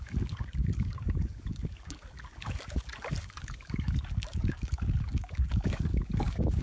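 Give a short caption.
Wind buffeting the microphone in uneven gusts, over water lapping against a rocky lakeshore.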